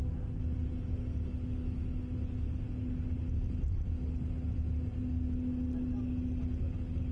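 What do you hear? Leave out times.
Road vehicle travelling at highway speed: a steady low rumble of engine and tyre noise with a constant droning hum.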